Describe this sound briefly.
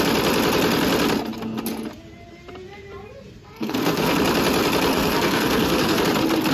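Singer Starlet sewing machine with a walking foot, stitching a quarter-inch seam through two layers of fleece.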